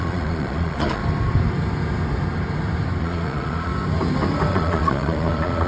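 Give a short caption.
Cat 312E tracked excavator's diesel engine running under load while the machine swings and works its boom, with hydraulic and track noise.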